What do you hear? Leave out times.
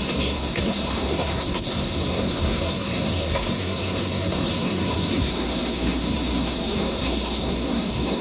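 Tap water running steadily into a sink, with small splashes as hands rinse foaming face scrub off a face.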